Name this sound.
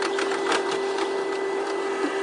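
diesel railcar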